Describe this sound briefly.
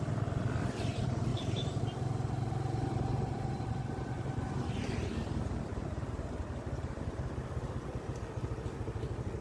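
Motorcycle engine running steadily, heard from the rider's own bike while riding along a road.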